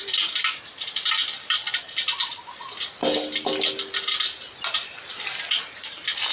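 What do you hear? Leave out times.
Hot oil sizzling in a steel wok as a barramundi deep-fries, with a metal spatula scraping and knocking against the wok.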